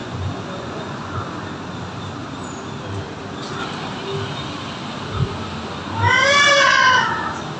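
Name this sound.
animal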